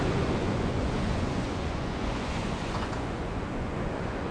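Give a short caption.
Ocean surf washing against the shore, swelling and easing as waves come in, with wind buffeting the microphone.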